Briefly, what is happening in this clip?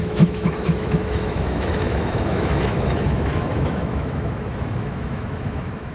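Narrow-gauge steam locomotive standing in steam with a steady hum and one sharp knock.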